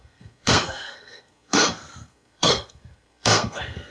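Hatchet chopping into a wooden block: about five sharp chops, roughly one a second, each with a brief ring. The hatchet is a reconditioned axe head on a cut-down axe handle.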